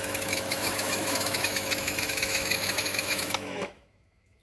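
Pressure washer running, its jet of water hissing against a car door panel over a steady motor hum. The sound cuts off suddenly about four seconds in.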